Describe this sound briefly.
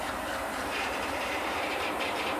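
WDM-3D diesel locomotive (ALCo 251 engine) and its freight train running forward: a steady running drone with a few steady hum tones, broken by short clusters of wheel clicks over rail joints.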